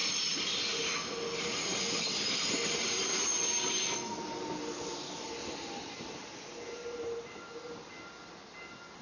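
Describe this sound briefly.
An electric commuter train passes close by, its wheels squealing against the rails in several high, steady squeal tones.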